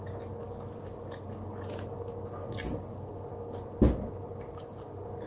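Someone eating a wrapped snack: quiet chewing and small clicks, with one louder bite about four seconds in, over a steady room hum.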